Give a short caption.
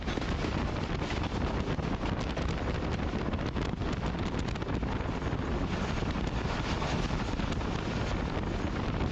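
Wind buffeting the microphone at the open door of a moving passenger train, over the steady running noise of the train.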